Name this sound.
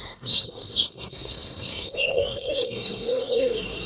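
birds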